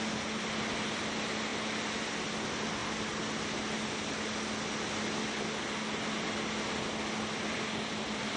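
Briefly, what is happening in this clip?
Yamaha R1 inline-four engine running at a steady cruising speed, its note holding one pitch, under a heavy rush of wind at speed on a bike-mounted camera with an open-backed housing.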